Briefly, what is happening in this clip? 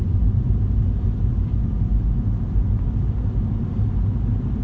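Steady low road and tyre rumble heard inside a Tesla's cabin while it drives in city traffic, with no engine note since the car is electric.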